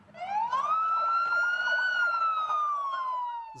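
Police car siren wailing: after a brief near-silent gap the tone climbs quickly, then rises slowly to a peak and slides slowly back down in one long sweep.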